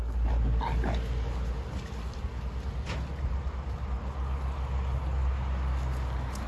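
A pig gives a short squealing cry about half a second in, over a steady low rumble.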